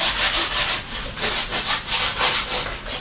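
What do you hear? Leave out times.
Board eraser rubbed quickly back and forth across a whiteboard, wiping off marker writing: faint, repeated scrubbing strokes.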